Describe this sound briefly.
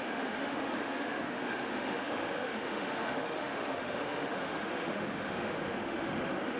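Long freight train of enclosed car-transport wagons rolling past: a steady, loud rumble of steel wheels on rails, with a faint high whine running through it.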